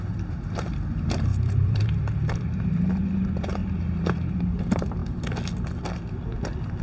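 Diesel-electric switcher locomotives idling with a steady low rumble that swells through the middle, over footsteps crunching on gravel ballast about twice a second.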